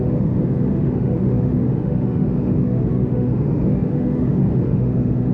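Steady cabin drone of a McDonnell Douglas MD-83 jet airliner in flight, heard from inside the cabin. Its tail-mounted turbofan engines give an even rumble with a low, constant hum.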